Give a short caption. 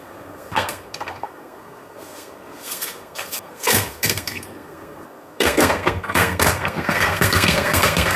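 Plastic push-pump salad spinner pressed down on its lid.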